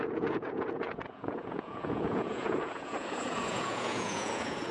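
De Havilland Canada Dash 8 turboprop passing low overhead on landing approach: a steady engine and propeller drone with a high whine that drops in pitch about four seconds in as it goes over. Wind gusts buffet the microphone in the first second or so.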